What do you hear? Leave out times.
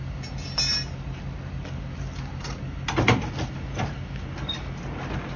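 Semi-truck diesel engine idling steadily, with a few sharp metallic knocks from the trailer's landing-gear crank handle being handled.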